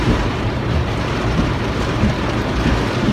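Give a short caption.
Very heavy rain beating on the roof and windshield of a car, heard from inside the cabin as a steady, dense rush.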